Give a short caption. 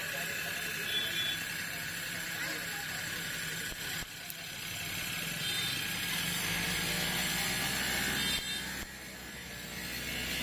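Outdoor background of steady motor-vehicle noise and indistinct voices.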